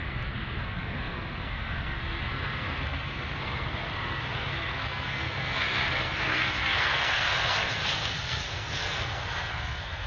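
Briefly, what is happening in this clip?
Jet airliner engines at takeoff power.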